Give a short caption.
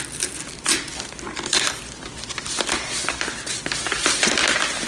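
Brown paper parcel wrapping being cut and torn open along its side.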